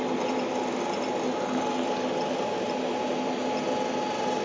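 Steady electrical hum with a faint whir from an amplifier test bench, where two car amplifiers driven by a test signal are pushing current into resistive load banks.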